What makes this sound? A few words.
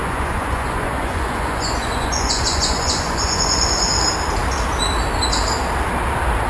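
insect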